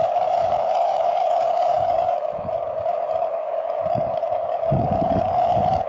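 Steady loud rushing noise, with irregular gusts of wind buffeting the microphone, heaviest about five seconds in.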